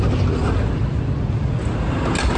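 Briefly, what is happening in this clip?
Petrol dispenser nozzle being handled while a car is refuelled.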